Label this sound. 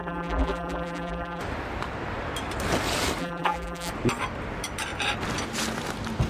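rain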